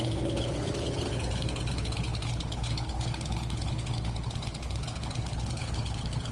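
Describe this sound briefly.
A 1970 Chevrolet Chevelle SS's V8 running with a deep, steady exhaust note as it rolls slowly and pulls away.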